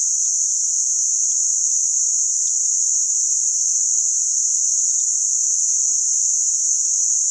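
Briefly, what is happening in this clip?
Steady high-pitched insect chorus.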